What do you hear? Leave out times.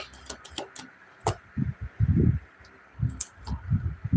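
Cards being drawn from a deck and laid down one by one on a cloth.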